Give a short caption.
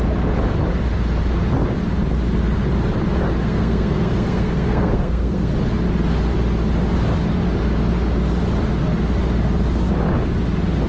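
A sightseeing ship's engines run with a steady low drone under the rushing of its churning wake, and wind buffets the microphone.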